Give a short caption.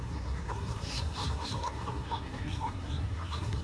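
Steady low wind rumble on the microphone with short bird chirps.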